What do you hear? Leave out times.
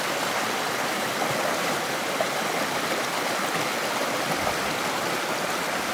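Shallow rocky stream rushing and splashing over boulders.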